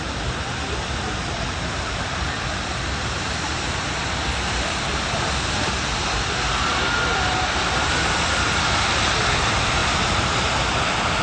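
Steady hissing rush of firework ground fountains spraying sparks, with no bangs, growing slightly louder in the second half.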